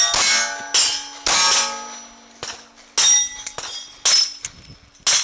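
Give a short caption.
9mm Glock 19 pistol firing a fast string of shots at steel targets.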